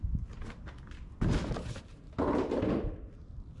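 Cardboard boxes and a plastic Christmas tree stand being handled and set down on a table: a thunk about one and a half seconds in, then a second, longer clatter of cardboard a second later.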